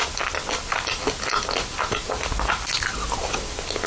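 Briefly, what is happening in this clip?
Close-miked eating sounds: chewing a chocolate-coated ice cream bar, its hard chocolate shell crunching and crackling in dense little clicks.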